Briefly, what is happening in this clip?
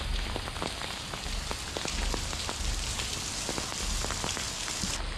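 Steady rain falling.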